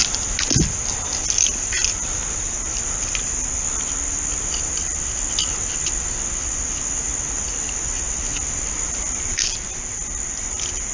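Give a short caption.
Fishing pliers and a lure's metal treble hooks clicking and clinking as hooks are worked out of a fish's mouth.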